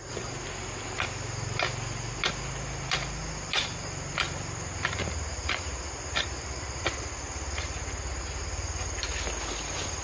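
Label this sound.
hoe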